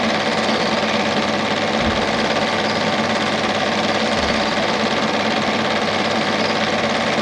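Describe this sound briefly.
Standard 8 cine projector running: a steady mechanical whirr and hum with no change in pace.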